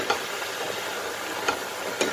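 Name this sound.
stirring spoon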